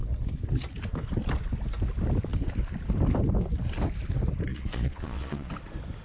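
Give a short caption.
Wind rumbling on the microphone over water splashing and slapping irregularly against a kayak in choppy waves.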